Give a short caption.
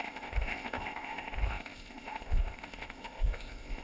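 Longboard wheels rolling over rough, cracked asphalt: a steady rolling rumble and hiss.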